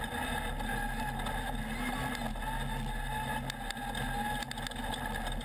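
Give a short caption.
Off-road race buggy's engine running hard at speed, its pitch rising and falling as the driver works the throttle, heard from on board with road and wind noise and frequent knocks from the rough ground.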